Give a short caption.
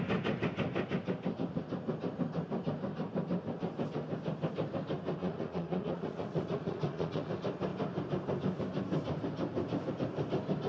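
Deutsche Reichsbahn class 35 steam locomotive 35 1097-1 working hard up a steep grade, its exhaust beats fast and even.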